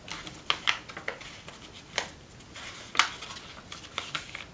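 A square sheet of origami paper crackling and rustling as hands reverse-fold it and press the creases flat: a string of short, sharp crinkles, the loudest a little past the middle.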